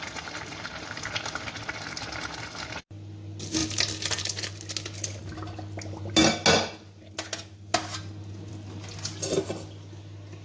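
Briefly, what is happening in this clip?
Spinach boiling hard in a steel pot, a steady bubbling hiss. It cuts off suddenly, and a low hum and the clatter of pots and dishes being handled follow.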